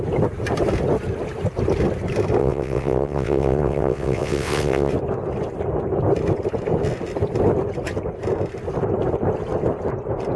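Wind buffeting the microphone over the steady rush and slap of water along the hull of a small sailing duckpunt under way downwind, with a brief louder hiss about halfway through.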